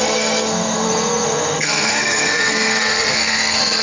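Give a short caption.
Small automatic-feeding CNC wood lathe turning a wooden drawer-knob blank: a steady motor hum under the rasp of the cutting tools on the spinning wood, with repeated louder bursts of cutting.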